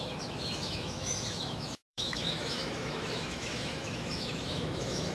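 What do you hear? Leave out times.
Birds chirping over a steady background hum, many short chirps in quick succession.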